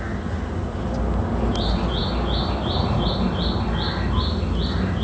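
A bird calling a run of about ten short, evenly spaced chirps, roughly two and a half a second, starting a little under two seconds in. A steady low hum runs underneath.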